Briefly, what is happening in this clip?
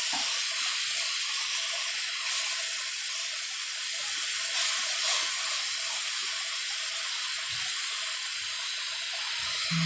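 Beef rib meat sizzling steadily on a hot iron griddle plate, a constant loud hiss.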